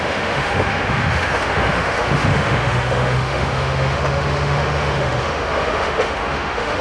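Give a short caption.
Water sloshing and splashing as a Haflinger pony wades and swims through a pond, with wind buffeting the microphone.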